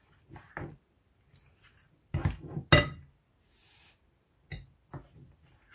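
Plastic spoon knocking and scraping against a glass plate while a sticky glue and shaving-foam slime mixture is stirred, in a few separate clicks. The loudest is a sharp clink with a brief glassy ring a little past two and a half seconds in, as the spoon is laid down on the plate. A short hiss follows around three and a half seconds in.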